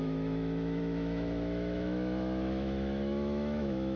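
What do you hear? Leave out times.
Race motorcycle engine under hard throttle, its pitch climbing through the revs and dropping back at each upshift.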